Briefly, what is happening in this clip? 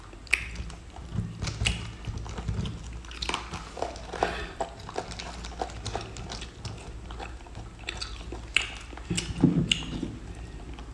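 Soft, scattered clicks and rustles from a baby monkey's hands picking through dried mulberries in a jar, with small chewing crunches as it eats them.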